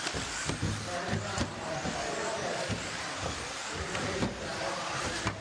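1/10 scale electric 4WD off-road RC buggies racing, giving a steady noisy hiss of motors and tyres, with several sharp knocks as cars land from jumps on the wooden ramps and the track.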